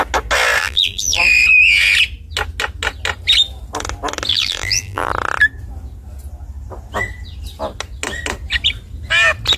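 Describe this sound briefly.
A pair of Javan mynas, male and female, calling back and forth in duet: a rapid, varied run of whistles, chattering, harsh squawks and clicking notes.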